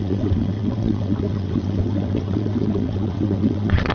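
Aquarium water trickling and bubbling over a steady low hum. A short, louder noise comes near the end.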